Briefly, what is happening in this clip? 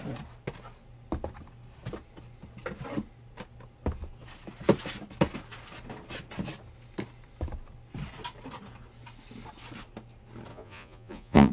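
Shrink-wrapped cardboard hobby boxes of trading cards being lifted out of a shipping case and set down on a table: a run of irregular knocks, taps and rustles of cardboard handling.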